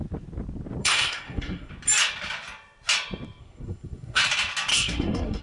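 Galvanised steel field gate clanking and rattling as it is opened and shut, its latch and bars knocking. About five sharp metallic clanks, each ringing briefly: one about a second in, another about two seconds in, a shorter one about three seconds in, and two close together near the end.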